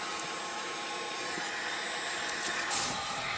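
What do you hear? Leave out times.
Corded heat gun running steadily, its fan blowing hot air onto adhesive-backed panels to warm the glue so it sticks in the cold.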